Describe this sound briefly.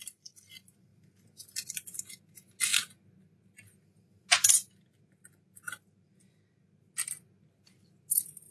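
Shards of an iPhone X's laser-treated rear glass being picked and scraped off with a metal tool: irregular sharp clicks, scrapes and small glassy clinks, some in quick clusters.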